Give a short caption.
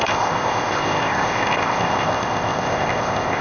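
Water lapping and gurgling steadily against a rocky riverbank.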